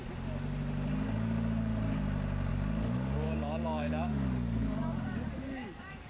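A van's engine revving hard under load as it pushes through a muddy flooded road; the revs climb and drop twice, highest about four seconds in.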